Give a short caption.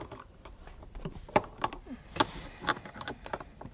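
Steel wrench and ratchet clinking and clicking against a brake line fitting on a hydraulic handbrake master cylinder as it is tightened. Sharp metallic clicks come throughout.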